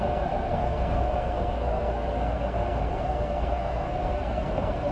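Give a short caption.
Single-cylinder Romet ADV 250 motorcycle running at steady road speed, its engine drone mixed with wind rush on the bike-mounted microphone.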